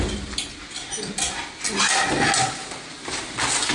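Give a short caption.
Kitchen cabinet doors and drawers being opened and shut: a string of separate knocks and bangs.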